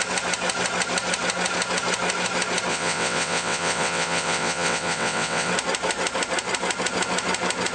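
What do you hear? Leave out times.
Nostalgia Electrics electric martini shaker running with its speed dial turned all the way up.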